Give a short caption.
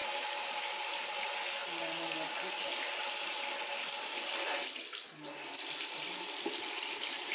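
Water running from a bathroom sink tap, splashing into the basin and over hands held in the stream.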